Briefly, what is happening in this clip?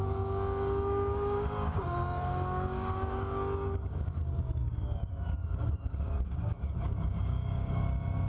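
Brabham BT62's naturally aspirated 5.4-litre V8 race engine at full throttle.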